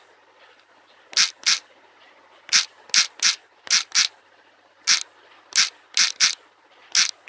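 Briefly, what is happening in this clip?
Sharp key-press clicks from a smartphone's on-screen keyboard as text is typed, about sixteen taps coming in uneven groups of one to three.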